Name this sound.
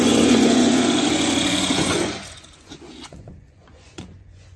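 electric fillet knife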